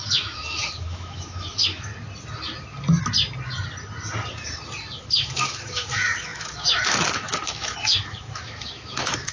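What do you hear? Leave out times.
Outdoor bird sounds, chirping with some crow calls, over scattered sharp clicks and rustles of a small tree and plastic tray being handled.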